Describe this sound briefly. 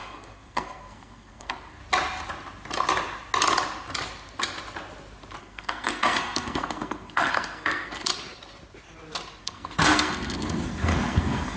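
Plastic and metal parts of a manual meat grinder being fitted together by hand: irregular clicks, knocks and rattles.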